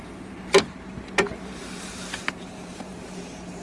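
Hard plastic clicks of the hinged flip-top cap on a Tesla's windshield washer fluid filler being flicked open: one sharp click under a second in, a second click just over half a second later, then two faint ticks.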